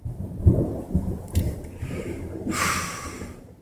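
Thunder from a close lightning strike rumbling on, with a few sharp cracks in the first second and a half, then fading away. A brief hiss comes about three seconds in.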